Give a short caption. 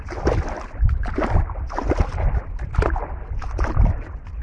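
Bare feet wading through shallow muddy water, a splash and slosh at each step at a steady walking pace.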